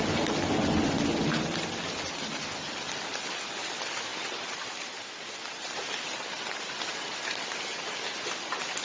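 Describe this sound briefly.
Steady rain with rolling thunder.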